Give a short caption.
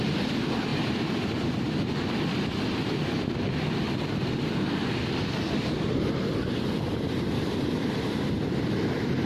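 Heavy water pouring steadily over a dam's lowered flap gate and down the concrete spillway: a loud, even, deep rush of falling water. The gate is releasing the reservoir's surface layer to flush floating debris.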